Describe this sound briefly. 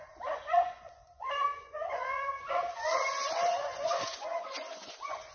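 A pack of hunting hounds baying in many overlapping voices as they run a scent trail.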